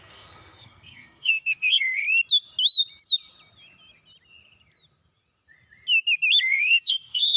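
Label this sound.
magpie-robin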